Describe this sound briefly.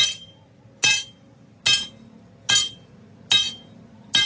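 Sledgehammer blows on a steel truck leaf-spring leaf held on an anvil, reshaping the leaf's curve in a leaf spring restoration.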